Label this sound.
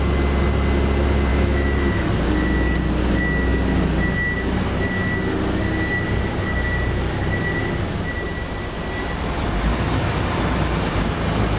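reach stacker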